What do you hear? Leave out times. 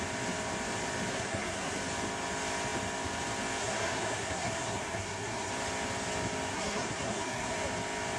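Motorboat engine running at speed while towing, over a steady rush of wind and water wash.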